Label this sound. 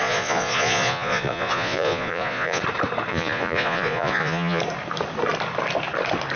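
stirring liquid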